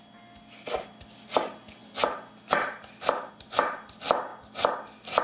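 Chef's knife slicing a red onion into thin slivers on a wooden cutting board: about ten even cuts, roughly two a second, each ending in a sharp tap of the blade on the board, starting about half a second in.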